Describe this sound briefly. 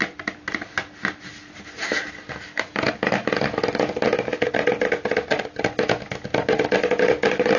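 Fingernails tapping and scratching on a plastic bottle of foaming bathroom cleaner.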